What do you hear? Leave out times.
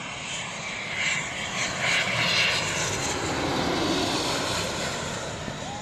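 Small business jet passing low overhead on its landing approach.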